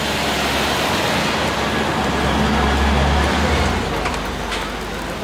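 A car driving past close by on a cobblestone street: engine and tyre rumble that swells to a peak about three seconds in, then fades.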